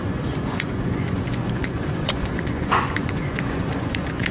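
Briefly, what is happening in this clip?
A hamster nibbling popcorn held in its paws.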